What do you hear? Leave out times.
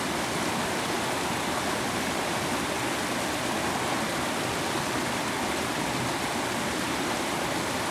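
Small forest waterfall cascading over rock ledges into a shallow pool: a steady, unbroken rush and splash of water.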